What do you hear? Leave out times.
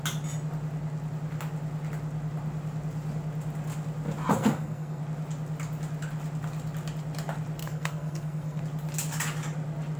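A steady low hum from the electric cooktop, with scattered faint clicks and crackles from the butter-and-flour roux cooking in a stainless saucepan.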